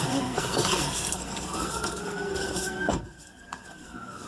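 Wailing siren of an approaching fire apparatus, its pitch rising slowly and then falling. A sharp click about three seconds in is the loudest moment, and the steady hiss underneath cuts off with it.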